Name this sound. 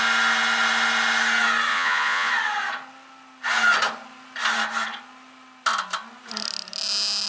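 tow truck winch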